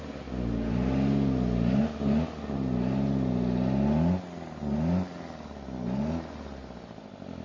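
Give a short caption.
Toyota 14B four-cylinder diesel engine idling.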